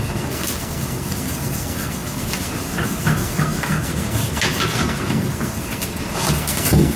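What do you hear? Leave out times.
Handheld dry-erase eraser rubbing across a whiteboard in a string of short back-and-forth strokes.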